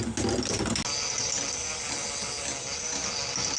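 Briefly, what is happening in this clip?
K'nex ball machine running: plastic balls clatter and tick irregularly along the plastic tracks and through the lifts and gears, in busy flurries of clicks. Under the clicks is a faint steady hum from the motorised lifts.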